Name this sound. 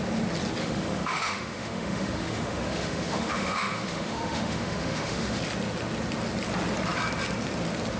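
kitchen ambience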